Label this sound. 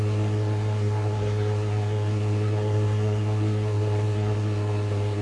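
wind tunnel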